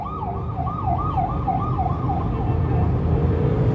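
Emergency vehicle siren in a fast yelp, its pitch rising and falling about three times a second, fading out about three seconds in, over a steady rumble of city traffic.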